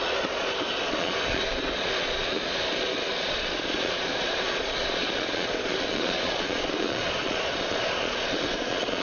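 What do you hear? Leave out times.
Electric hand mixer running steadily with a constant whine, its beaters whipping cream to stiff peaks.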